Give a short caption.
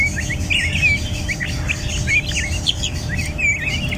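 Birds chirping busily, a rapid, overlapping run of short high chirps with no pause, over a steady low hum.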